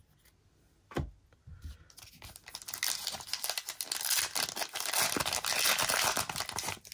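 A foil Pokémon booster pack wrapper being torn open and crinkled as the cards are pulled out, a dense crackling that starts about two and a half seconds in and peaks near the end. A single soft knock comes about a second in.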